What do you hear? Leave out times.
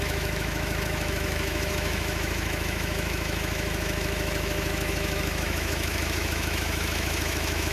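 Forklift engine idling steadily: a low, even drone.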